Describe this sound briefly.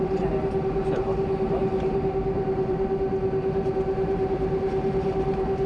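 Airbus A319 cabin noise while taxiing: a steady rumble with a constant droning whine from the engines at idle and the cabin air.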